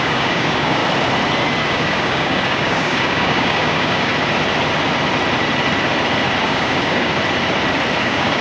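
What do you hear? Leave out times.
Semi truck's diesel engine running with road noise as the truck rolls slowly across a lot, heard from a camera mounted outside the cab; steady throughout.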